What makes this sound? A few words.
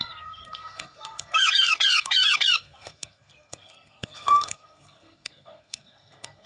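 parakeet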